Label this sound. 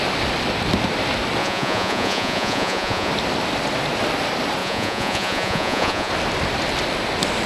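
rapids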